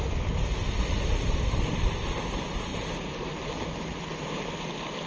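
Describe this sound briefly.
Wind buffeting a GoPro action camera's microphone.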